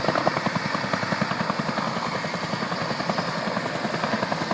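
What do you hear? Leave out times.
Helicopter rotor chop, a steady rapid beating, as the helicopter lifts off from a dusty landing area and climbs.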